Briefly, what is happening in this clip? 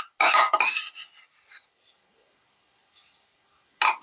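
Metal spoon scraping the inside of a ceramic bowl and clinking against the rim of a small glass jar as thick cream is spooned into the jar. It comes in three bouts of rapid scrapes and clicks with short pauses between them.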